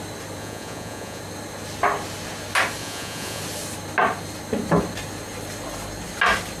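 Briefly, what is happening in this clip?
A long wooden rolling pin (oklava) knocking against a metal baking tray and the counter, several sharp separate knocks at uneven intervals, as rolled filo dough is slid off it into the tray.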